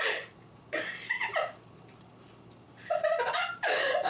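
Young women's loud, high-pitched laughter in three short bursts, mixed with gagging as a mouthful of applesauce is spat out.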